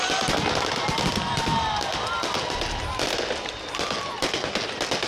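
Fireworks display going off: a dense, rapid run of crackling bangs and pops, easing briefly about four seconds in before picking up again.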